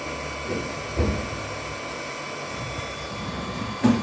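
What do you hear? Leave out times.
Twin small cooling fans of a Murata D1U-W-2000-48 power supply running while it is powered on, a steady whir with a high whine.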